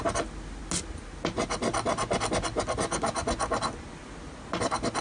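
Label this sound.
scratch card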